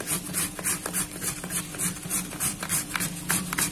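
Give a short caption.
A carrot being grated on a plastic julienne grater with metal blades.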